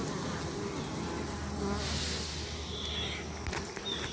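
Honeybees buzzing faintly at a hive entrance, with a sharp click about three and a half seconds in and a few short high chirps near the end.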